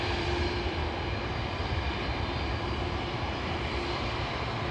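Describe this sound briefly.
Airbus A330's twin turbofan engines running at taxi power as the airliner rolls along the taxiway. The sound is a steady jet rush and whine.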